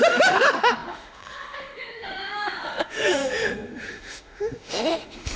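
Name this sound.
laughter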